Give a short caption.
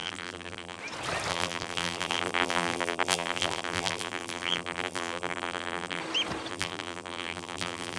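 Wildlife ambience at a carcass by the water: buzzing insects and short bird chirps over a steady background.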